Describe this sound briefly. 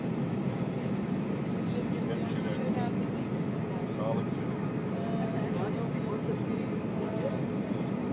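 Steady low rumble of airflow and engines inside the cabin of an Airbus A320 in descent, with a faint steady whine above it. Faint passenger voices are mixed in.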